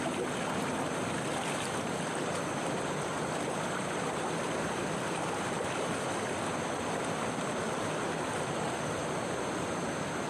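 Shallow river running fast over stones after a flood: a steady rush of flowing water.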